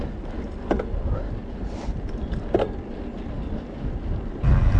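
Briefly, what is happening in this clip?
Wind buffeting the microphone of a camera on a moving mountain bike, with scattered sharp clicks and rattles from the bike over rough ground.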